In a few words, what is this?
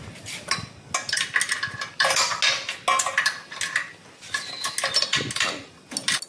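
small parts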